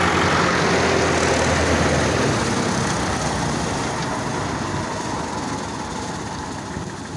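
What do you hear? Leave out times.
Farm tractor's engine running under load while it drives a pull-type mower-conditioner through its PTO shaft, cutting grass.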